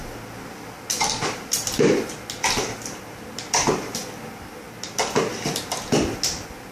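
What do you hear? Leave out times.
A hand spray bottle squirted in a string of short spritzes, with the dog licking and snapping at the water.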